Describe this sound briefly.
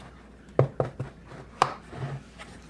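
Plastic clicks, knocks and light rubbing as the lid of a Whisper Mill grain mill's flour canister is handled and worked loose.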